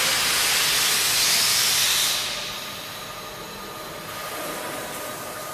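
Loud hiss from a cable tray roll forming line's punching station, lasting about two and a half seconds, then falling back to a quieter steady hiss of the running line.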